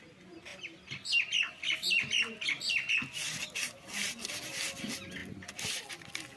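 A bird chirping in a quick series of short calls for the first couple of seconds, followed by irregular scraping and rustling as hands rub turmeric and salt into rohu fish pieces on a dried-leaf plate.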